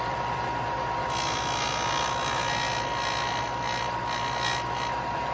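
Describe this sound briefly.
Bench belt-and-disc sander running steadily with a constant whine.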